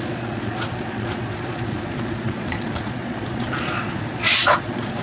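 Hands handling and smoothing pinned cotton fabric pieces: a few short rustles and small clicks, with a louder brush of cloth a little before the end.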